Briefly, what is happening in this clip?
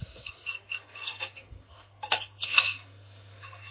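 A spoon and beef bones clinking and tapping against a bowl as a bone is handled in the soup: a string of light clinks.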